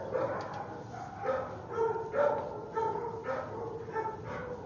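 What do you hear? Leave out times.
Dogs barking in a shelter kennel ward: a continuous din of many short, overlapping barks with no break.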